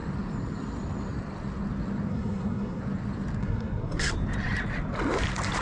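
Water splashing in short noisy bursts, once about four seconds in and again more strongly near the end, over a steady low hum.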